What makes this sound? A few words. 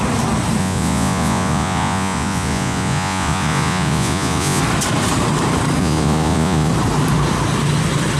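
road traffic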